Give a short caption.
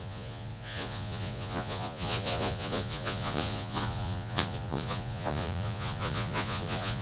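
Scissors snipping and scraping through a stiff sheet of chart paper, with the paper rustling: irregular crisp cuts.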